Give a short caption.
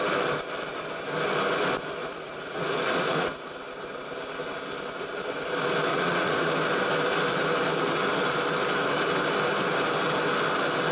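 Milling machine spindle running with a twist drill in its chuck, drilling holes deeper into a brass plate.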